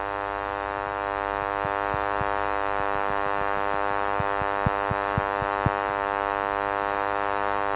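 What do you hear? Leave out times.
Steady electrical buzz with many even overtones, changing in tone a few times, typical of interference in a sound system.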